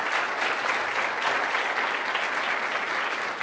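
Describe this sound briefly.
Audience applauding steadily.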